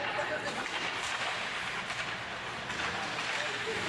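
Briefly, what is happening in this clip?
Ice hockey rink sound: spectators' voices mixed with skating, stick and puck noise and occasional thuds.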